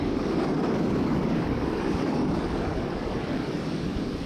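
Surf washing in over the shallows, a steady rushing noise, with wind buffeting the microphone.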